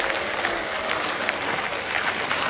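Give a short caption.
Mountain bike rolling over a rough dirt trail: tyres crackling on loose stones and grit, with a steady scatter of small clicks and rattles.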